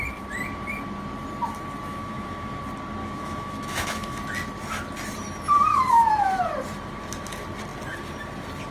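Maltese puppy whimpering: a few short high squeaks about half a second in, then one long whine falling in pitch about five and a half seconds in.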